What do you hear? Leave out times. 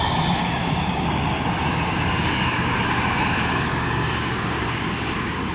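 Passing Union Pacific passenger cars rolling along the track, a steady rumble of wheels on rail that slowly fades as the train moves away.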